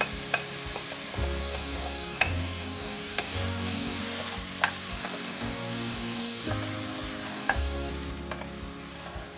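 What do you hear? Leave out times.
Chopped vegetables and meat sizzling as they fry in a pot, stirred with a wooden spatula that clicks against the pot about a dozen times at irregular moments.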